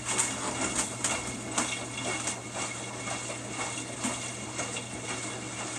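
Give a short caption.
Samsung WF45N5300AW front-load washer tumbling its empty drum with water, water sloshing and pattering against the stainless drum over a steady low hum.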